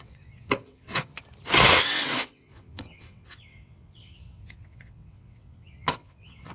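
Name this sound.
impact wrench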